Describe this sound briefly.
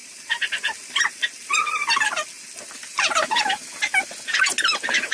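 Breaded chicken strips frying in hot oil in a pan, the oil sizzling with irregular crackles and pops.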